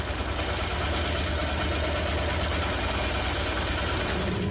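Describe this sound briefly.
Yamaha TDM 850 parallel-twin engine running through a short straight-through exhaust tip with no silencer or resonator, loud and unmuffled.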